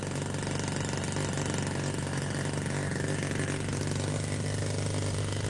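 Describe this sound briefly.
Musa FV1A 7cc single-cylinder four-stroke model engine running, raspy.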